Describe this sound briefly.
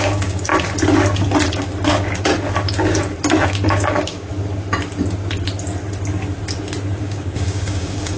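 Peanuts frying in shallow oil in a nonstick pan: a steady sizzle, with a slotted steel spoon scraping and clicking against the pan as the peanuts are stirred.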